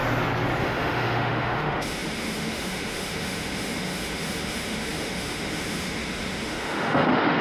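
Damp paper towel wiped across a sanded bare-wood dresser top, a soft, steady rubbing hiss that turns flatter and steadier about one and a half seconds in.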